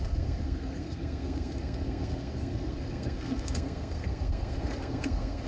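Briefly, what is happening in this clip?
Wind buffeting the microphone as a low, uneven rumble.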